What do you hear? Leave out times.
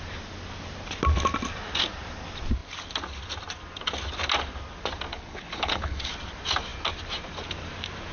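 Bamboo being handled and knocked together.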